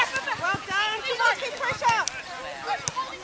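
Several distant voices of players and spectators calling and shouting over one another, too far off to make out words, with a few short clicks among them.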